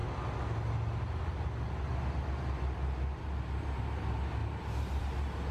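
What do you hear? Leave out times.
Two JR Kyushu diesel railcars pulling out of a station together: loud diesel engine throb, with the wheels clicking over rail joints as they gather speed.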